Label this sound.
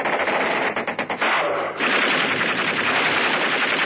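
machine gun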